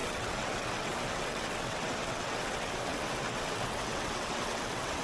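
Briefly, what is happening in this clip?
Spring-fed mountain stream rushing and splashing over small cascades: a steady, unbroken rush of water.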